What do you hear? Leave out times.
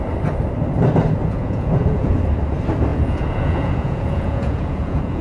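Seibu electric commuter train pulling away from a station, heard from the driver's cab.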